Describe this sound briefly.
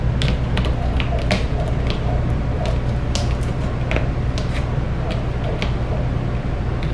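A cat's claws catching and scraping on a sisal rope scratching post, making irregular sharp clicks and scratches.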